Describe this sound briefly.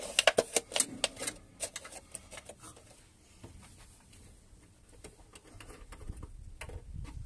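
Crackling clicks of a thin plastic bottle, used as a funnel in the tractor's filler hole, as it is gripped and worked into place by hand.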